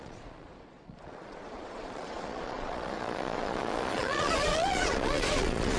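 Steady rushing noise of wind and water. It dips low about half a second in, builds again, and turns louder about three and a half seconds in, where a few wavering pitched notes sound above it.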